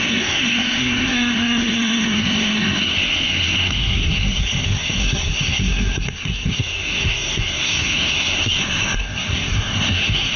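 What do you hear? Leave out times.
Racing sidecar outfit's engine running hard at speed on a race track, its pitch rising and falling several times through the corners.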